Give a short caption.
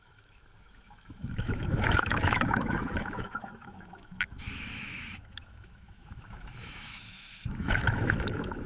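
Scuba diver breathing through a regulator underwater.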